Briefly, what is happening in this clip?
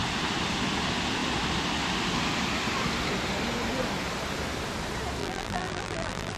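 Steady rush of flowing river water.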